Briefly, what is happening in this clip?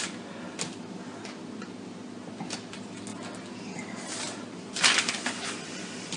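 Kitchen knife slicing through a sheet of puff pastry on the counter.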